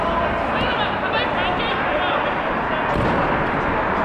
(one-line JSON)
{"title": "Great Northern Mall, Belfast, UK - Great Victoria Street", "date": "2020-03-27 13:45:00", "description": "One of the busier streets of Belfast, surrounded by the bus station, Europa Hotel, Opera theatre, and Crown Liquor Salon reflects how life just stopped, for everyone. However, while most things are bordered and shut down there is always a local squabble at the nearby Tesco Express.", "latitude": "54.59", "longitude": "-5.93", "altitude": "13", "timezone": "Europe/London"}